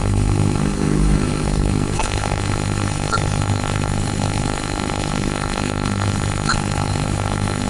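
A steady low electrical-sounding hum with a faint hiss, broken by four brief sharp clicks at irregular moments.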